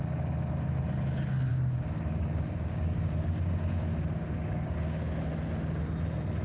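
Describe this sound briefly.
Iseki Frontier 110 mini combine harvester's diesel engine running steadily at close range while the machine is driven.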